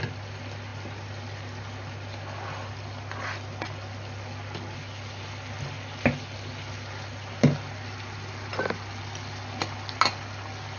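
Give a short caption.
Chicken pieces sizzling in a frying pan over a steady low hum, while a wooden spatula stirs them, knocking and scraping against the pan in short irregular clacks.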